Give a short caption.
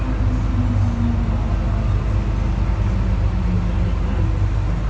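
MTR M-Train running through a tunnel, heard from inside the car: a steady low rumble of wheels and running gear on the track, with a faint hum from the motors.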